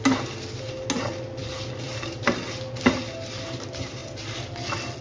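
A spatula stirring and scraping whole spices and dried Kashmiri chillies around a nonstick frying pan as they roast, with about eight sharp, irregularly spaced knocks of the spatula against the pan.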